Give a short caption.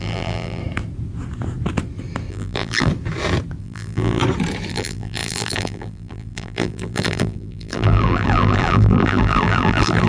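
Nissan 720 pickup's engine cranking on the starter without catching in a failed cold start, heard from inside the cab.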